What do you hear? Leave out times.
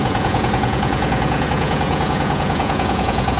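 An engine running steadily and loud.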